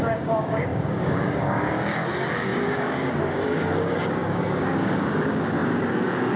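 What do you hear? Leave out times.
Several BriSCA F1 stock car V8 engines racing round a short oval, loud and continuous, their pitch rising and falling as the cars accelerate down the straights and lift for the bends.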